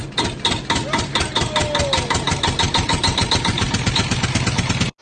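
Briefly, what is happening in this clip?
Cats meowing.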